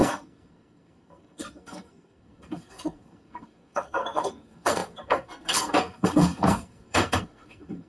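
Metal clatter from a countertop air fryer oven being handled: its door, rack and metal tray knocked and slid about with oven mitts. A string of irregular sharp clanks and knocks, thickest in the second half.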